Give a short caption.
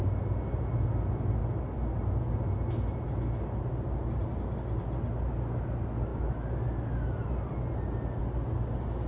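E233-3000 series electric commuter train, heard from a motor car with MT75 traction motors and a Hitachi IGBT-VVVF inverter, running along: a steady rumble of wheels and motors.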